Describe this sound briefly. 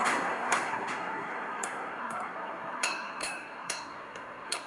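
A metal roadside handrail struck over and over with a rod.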